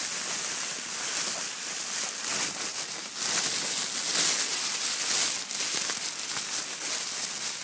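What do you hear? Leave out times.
Packaging crinkled and scrunched by hand.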